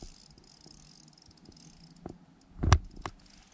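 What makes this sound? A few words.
wind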